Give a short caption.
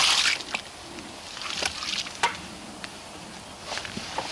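Bear-bait oil sloshing and splashing out of a plastic bucket onto the forest floor in several irregular pours, with a few sharp clicks and knocks.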